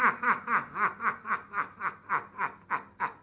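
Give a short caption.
A man's long theatrical villain's laugh in rapid ha-ha-ha pulses.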